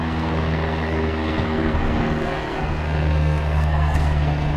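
Steady low engine-like drone with a deep rumble beneath it, getting louder from about two to three and a half seconds in.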